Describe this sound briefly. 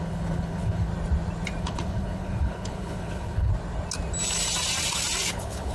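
Hands rummaging through a plastic parts box, small parts clicking and knocking, over a steady low hum.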